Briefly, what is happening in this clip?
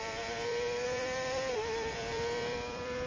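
2019 Yamaha R6's 599 cc inline-four at full throttle.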